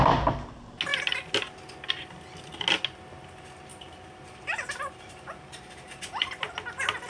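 Utility knife cutting skateboard grip tape along the edge of the deck: short squeaky, rasping strokes every second or so. A couple of knocks come right at the start.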